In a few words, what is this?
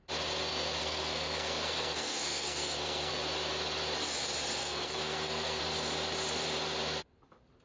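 table saw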